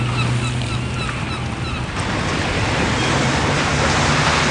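Outdoor background noise: a steady low hum under a hiss that grows louder about two seconds in, with faint short chirps in the first two seconds.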